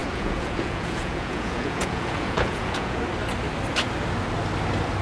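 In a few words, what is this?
outdoor ambience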